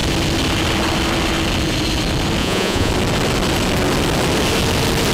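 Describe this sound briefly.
Onboard audio of an FPV model aircraft.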